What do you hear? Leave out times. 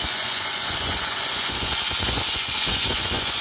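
Ryobi angle grinder cutting down a steel plate.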